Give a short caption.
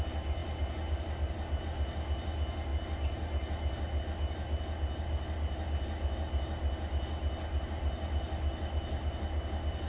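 Electroputere LDE2100 (060-DA) diesel-electric locomotive's Sulzer 12LDA28 engine running under power with a deep, steady rumble as it hauls a passenger train away.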